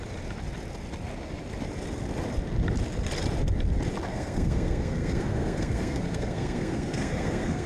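Wind buffeting a GoPro's microphone, over the low rumble of inline-skate wheels rolling on asphalt; the buffeting swells in gusts about three to five seconds in.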